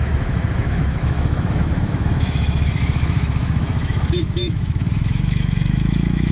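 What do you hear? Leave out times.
Diesel engine of a Kubota DC105X tracked combine harvester running steadily as the machine moves slowly.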